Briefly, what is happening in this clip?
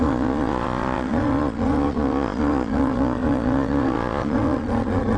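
Can-Am Renegade ATV's V-twin engine revving up and down in quick repeated surges as it spins donuts in loose dirt.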